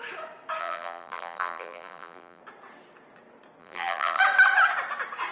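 Girls giggling and laughing in short broken bursts, loudest from about three and a half seconds in.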